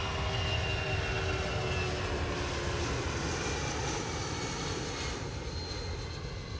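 A C-17 Globemaster III's four turbofan jet engines at climb power as the aircraft flies past: a loud steady jet rumble with whining tones that slide down in pitch as it goes by.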